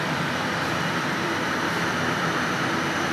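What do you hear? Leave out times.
Twin turboprop engines of an ATR 72-600 airliner running on the ground: a steady propeller drone with a turbine whine.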